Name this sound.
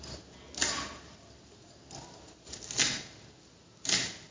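beans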